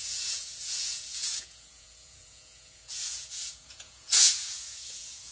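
Compressed air hissing at a small tire's valve through a dial-gauge inflator chuck, in uneven bursts as the chuck is worked, with a louder, sharp burst about four seconds in.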